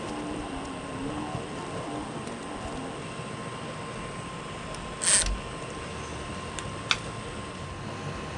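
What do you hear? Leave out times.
Steady hum of a 3D printer's small hotend cooling fan running while the hotend is hot, with a faint thin whine. A few sharp clicks and taps from handling the hotend break in.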